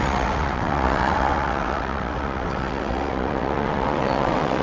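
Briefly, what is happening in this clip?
Steady background rumble of road traffic.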